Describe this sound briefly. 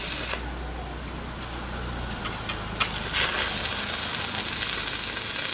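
Stick-welding arc crackling and sizzling as a coated electrode rod burns onto steel plate, stopping and restarting a few times in short runs.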